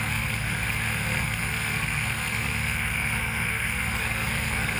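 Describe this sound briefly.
Maule M4 floatplane's piston engine and propeller running steadily in level cruise flight, with the rush of airflow, heard from a camera mounted under the wing tip.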